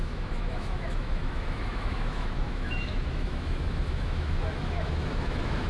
蘆竹區公所站, Luzhu Dist., Taoyuan City - At the bus station
At the bus station, Birds sound, traffic sound